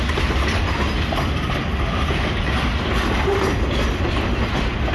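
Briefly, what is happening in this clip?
Freight train of boxcars, tank cars and covered hoppers rolling past at close range: a steady low rumble with a constant patter of wheel clicks on the rails.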